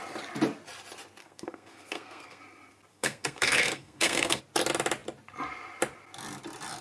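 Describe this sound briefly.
Olympia manual typewriter being loaded with paper by hand: rustling handling and paper sliding.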